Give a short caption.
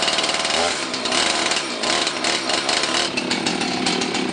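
Husqvarna two-stroke chainsaw engine running and being revved up and down. The bar is left loose so the chain can spin and wear off burrs on its drive links.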